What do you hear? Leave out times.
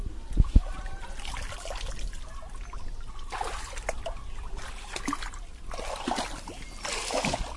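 Shallow pond water splashing and trickling in irregular bursts as a person wades through it and handles a wet cast net and a pot of water.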